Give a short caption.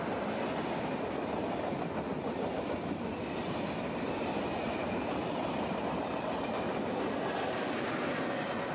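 A double-deck TGV Duplex high-speed train passes close by, its wheels running on the rails.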